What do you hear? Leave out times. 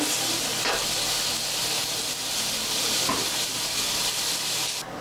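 Meat sizzling as it drops into hot oil with onion and garlic in a pot, with a few light clicks.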